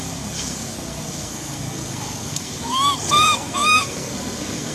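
Infant long-tailed macaque giving short, rising-then-falling whimpering coo calls: one right at the start, then three in quick succession about two and a half seconds in.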